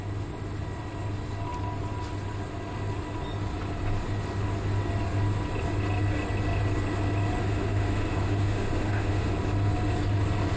shop van tankstation
koelsysteem, broodje kaas kopen
cooling system in the shop of the tankstation bying a roll with cheese